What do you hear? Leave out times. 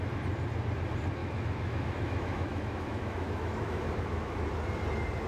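Four diesel locomotives (GE C44-9W, ES44AC and C40-8W, with a trailing EMD SD40-2) working in notch 8, full throttle, with a steady deep drone as they haul a long, heavy oil train up a steep 2% grade.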